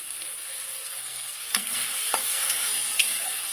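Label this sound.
frying food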